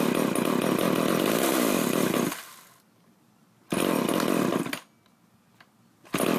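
Poulan Super two-stroke chainsaw engine running and then dying out about two seconds in. It fires up twice more, each time for only about a second before cutting out again: the saw has idle problems and won't keep running.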